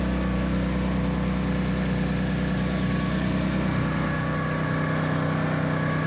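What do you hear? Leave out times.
Small Honda gasoline engine running steadily, driving the Comet pump of a soft wash system.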